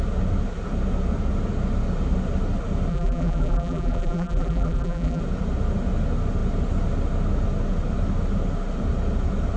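Steady low rumble of road and engine noise inside the cabin of a 20-year-old Chevrolet Trailblazer as it drives.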